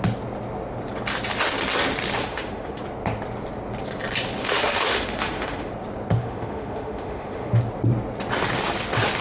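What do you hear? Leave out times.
Trading cards being handled and sorted by hand.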